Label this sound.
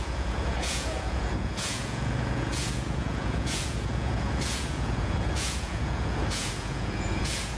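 fire truck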